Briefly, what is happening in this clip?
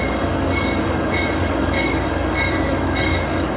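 Amtrak Downeaster train led by a GE P42DC diesel locomotive approaching at low speed, with a steady low engine rumble that grows slightly louder.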